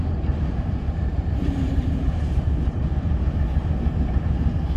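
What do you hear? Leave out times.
CSX ST70AH (EMD SD70ACe-T4) diesel-electric locomotive approaching with its train, a steady low engine drone growing louder as it comes closer.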